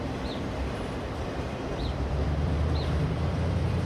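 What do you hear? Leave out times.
Autorack freight cars of a long train rolling past close by: a steady rumble of wheels on rail.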